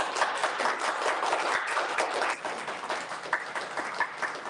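Applause: many hands clapping in a dense patter, starting suddenly and easing off slightly after a couple of seconds.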